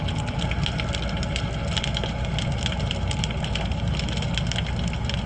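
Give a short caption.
Underwater ambience: a dense, irregular crackle of sharp clicks over a steady low rumble.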